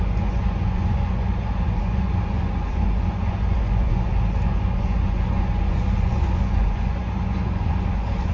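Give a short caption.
Steady low mechanical hum, like a running engine, holding level without change.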